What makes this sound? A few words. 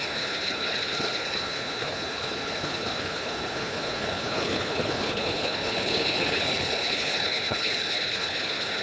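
jet engine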